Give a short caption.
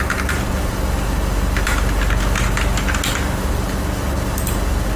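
Computer keyboard typing, faint: scattered key clicks in short runs, over a low steady hum.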